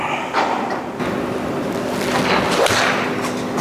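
A golf club swung and striking a ball: a short swish, then a single sharp crack of impact about three seconds in.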